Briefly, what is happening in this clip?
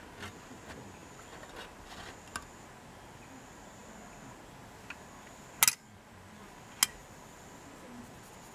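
Scattered light clicks and knocks.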